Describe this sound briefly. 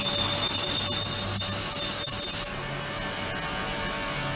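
Ultrasonic tank running, its transducers churning the water.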